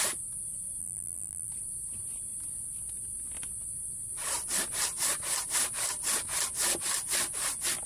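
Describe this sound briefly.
Handsaw cutting through very hard mangosteen wood by hand.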